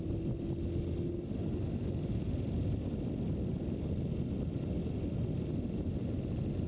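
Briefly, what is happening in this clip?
Steady low rush of wind buffeting the microphone of a camera travelling fast down a mountain road, with road rumble beneath it.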